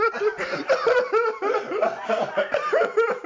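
A man laughing hard in a long run of quick, repeated ha-ha pulses.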